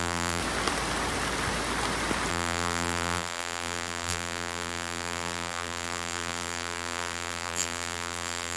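Heavy rain falling steadily on a large camping tarp, with scattered sharp drop ticks; it drops a little in level about three and a half seconds in.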